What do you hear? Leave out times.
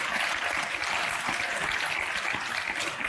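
Audience applauding.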